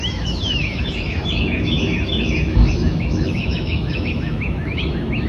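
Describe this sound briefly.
Small songbirds chirping over a steady low background rumble: many short, overlapping chirps, with a few calls that slide downward in pitch.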